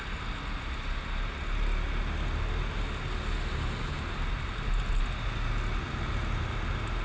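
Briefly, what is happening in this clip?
Motorcycle riding in traffic: a steady rush of wind and engine noise with deep rumble, growing gradually louder through the clip.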